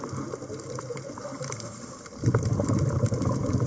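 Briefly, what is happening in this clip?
Underwater sound through a camera housing.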